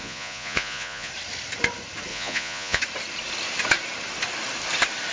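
A diesel-hauled commuter train, DC-class locomotive and carriages, rolling slowly past. The steel wheels give sharp clicks on the rails about once a second over a hiss that slowly grows louder.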